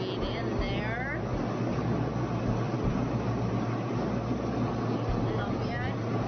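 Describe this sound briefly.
Fiber-mill spinning frame running steadily with a loud mechanical hum, drawing wool-and-milkweed roving up into its spindles.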